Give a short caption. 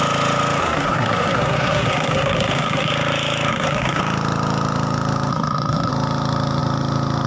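Robin EY20 5 hp single-cylinder four-stroke petrol engine running steadily under load, driving a belt-driven power sprayer pump, with the hiss of water jetting from the spray gun.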